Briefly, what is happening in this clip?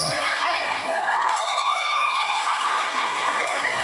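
Basketball game in a gym: a basketball being dribbled on a hardwood court, with many short high squeaks and indistinct voices, all echoing in the large hall.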